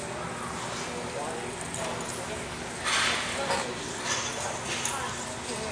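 Horses working on soft arena dirt, hoofbeats mixed with cattle movement and indistinct voices, with short noisy flares about two and a half seconds in and again near four and a half seconds in.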